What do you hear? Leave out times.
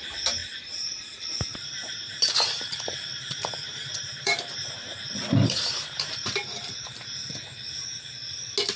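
A metal spatula knocks and scrapes against a wok and a pressure cooker pot as chicken curry is scraped from one into the other.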